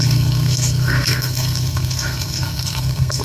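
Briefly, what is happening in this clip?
A plastic rice paddle scraping and tapping in a non-stick frying pan while an egg and moringa omelette fries faintly.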